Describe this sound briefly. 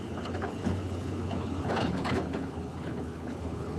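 Caterpillar crawler excavator's diesel engine running steadily.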